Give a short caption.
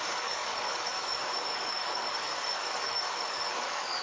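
JetFan electric ducted fan on an 8S LiPo setup, blowing through 3D-printed Harrier ducting and nozzles on a thrust stand in a static thrust test.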